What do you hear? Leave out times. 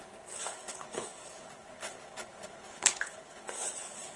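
Braided cord lanyards and keychains being handled and laid down on a tabletop: a few sharp clicks as they tap the surface, with soft rustling of cord in between.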